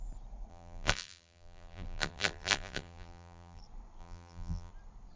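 A single shot from a Ruger Precision .22 LR bolt-action rifle about half a second in, a sharp crack with a short ring after it. About a second later come four quick clicks in close succession, the bolt being worked for the next round. A low rumble of wind on the microphone runs underneath.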